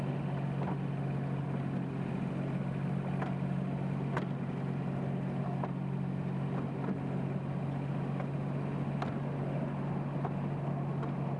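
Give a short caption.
Engine of a ride-on miniature railway locomotive running at a steady speed, a constant low drone heard from the passenger truck just behind it. A few light clicks come through at irregular moments.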